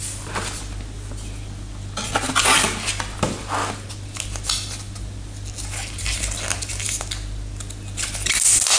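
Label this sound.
plastic wrapper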